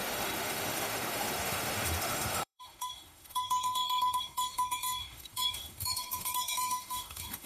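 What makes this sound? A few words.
animal bell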